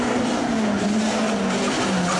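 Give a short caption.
Rally car engine driven hard. Its pitch climbs through the revs and drops sharply several times as the car brakes and shifts down for corners.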